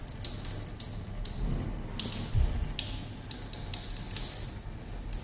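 Water in a water bath heated by a Bunsen burner, bubbling faintly under a refluxing round-bottom flask: small irregular pops and ticks over a low hum.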